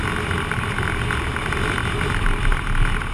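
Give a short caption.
Honda CR250 two-stroke motocross engine revving hard and dropping back again and again as the rider accelerates, shifts and shuts off around the track.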